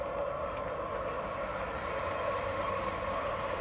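A steady, even background drone with no clear events, like distant traffic or a mechanical hum outdoors at night.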